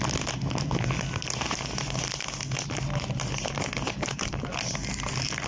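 Crinkling and crackling of a packet as cornflour is poured into a bowl of flour: a dense, uneven run of small crackles and ticks.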